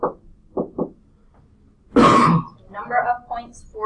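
A single loud cough from a person, lasting about half a second, a little past the middle. Softer voices follow it.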